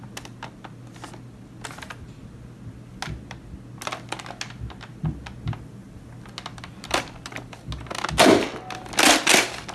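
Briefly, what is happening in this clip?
Plastic clicks and clacks of a Nerf blaster being handled and reloaded with foam ball rounds.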